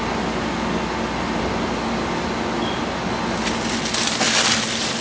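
Steady background hum and noise, then from about three and a half seconds in, tissue paper rustling and crinkling as hands handle it.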